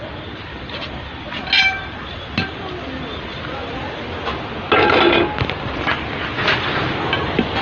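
Kitchenware being handled: scattered light clicks and clinks, with a louder short clatter about four and a half seconds in.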